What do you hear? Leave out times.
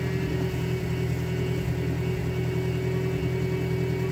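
Skid steer engine running at a steady speed.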